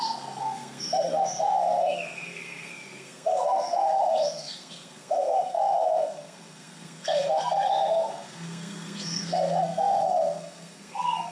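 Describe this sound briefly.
Spotted dove (derkuku) cooing.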